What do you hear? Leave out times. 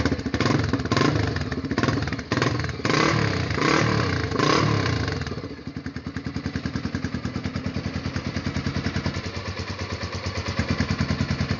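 Honda Twister 250 single-cylinder motorcycle engine running through its rebuilt homemade muffler, an old silencer fitted with the core of another.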